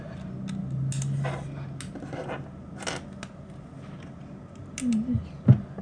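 Plastic LEGO bricks clicking as pieces are picked out of a loose pile and pressed together by hand, a series of separate sharp clicks.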